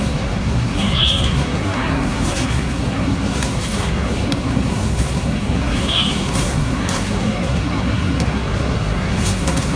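Plastic bag rustling and crinkling as hands knead and squeeze a crumbly bait of bread and pig-feed bran inside it, with scattered small crackles over a low steady background rumble. A short high chirp sounds three times, a few seconds apart.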